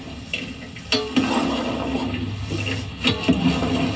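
Chopped okra handled in a bowl: a splashy, rushing sound with a few sharp clicks.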